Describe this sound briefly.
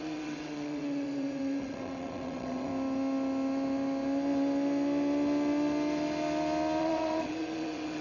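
Kawasaki ZX-25R's 250 cc inline-four running through an aftermarket Orion exhaust while riding, at high revs with the pitch slowly rising and falling. A handful of times the pitch jumps sharply, as with quick gear changes and throttle blips.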